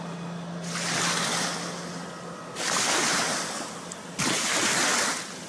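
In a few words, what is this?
outboard motor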